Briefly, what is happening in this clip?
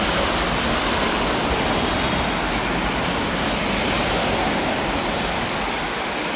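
Steady road traffic noise.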